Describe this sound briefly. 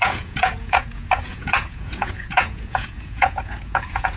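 Water buffalo grazing close by, tearing off mouthfuls of grass.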